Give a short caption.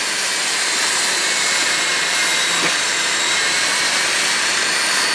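A few clicks and knocks of handling.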